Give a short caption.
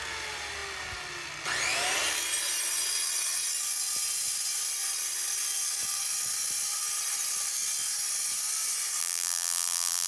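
Circular saw with a diamond blade cutting a concrete slab wet, water fed onto the blade.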